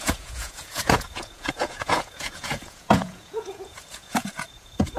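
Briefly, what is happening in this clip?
Scattered sharp knocks and taps at irregular intervals.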